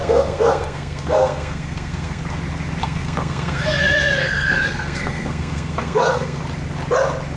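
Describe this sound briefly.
Horses' hooves striking an asphalt street in a regular beat.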